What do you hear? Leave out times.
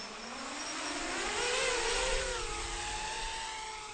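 7-inch FPV quadcopter's four brushless motors and propellers spinning up for takeoff.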